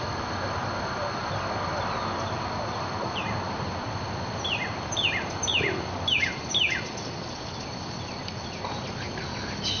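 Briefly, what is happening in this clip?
Water trickling and sloshing in an outdoor wooden barrel hot tub as its cover is lifted off.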